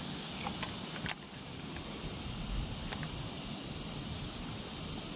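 Insect chorus chirring steadily at one high pitch, over a low outdoor hiss. A single sharp click comes about a second in.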